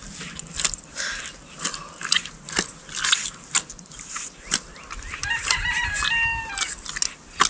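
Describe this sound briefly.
Hand kneading dough in a metal pot: irregular soft clicks and scrapes of the hand working the dough against the pot.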